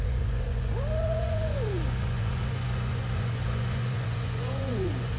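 Suzuki GSX-R sportbike's inline-four engine idling steadily. Two smooth higher tones rise and fall over it, one about half a second in and a shorter one near the end.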